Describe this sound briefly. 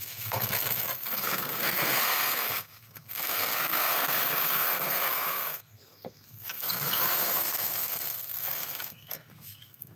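Metal baking tray scraping across the stone floor of a wood-fired brick oven, with foil rustling, in three stretches of steady scraping noise that stop abruptly.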